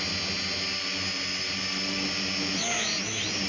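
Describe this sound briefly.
Cheap toy drone's electric motors and propellers whining steadily, heard up close through its own onboard camera, the pitch dipping and recovering several times as it flies out of control beyond radio range.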